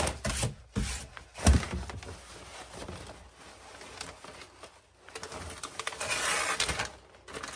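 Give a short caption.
A large sheet of stiff paper crinkling and rustling as it is folded and pressed into a wooden cabinet, with a few sharp knocks.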